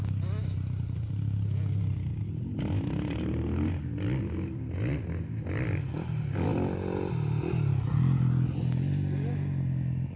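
Motocross motorcycle engines revving on a dirt track, the pitch rising and falling as the throttle opens and closes. The revving is busiest in the middle stretch.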